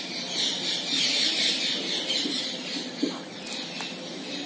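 Marker pen squeaking and scraping across a whiteboard while underlining a heading and drawing an arrow: a long scratchy stroke over the first few seconds, then fainter short strokes.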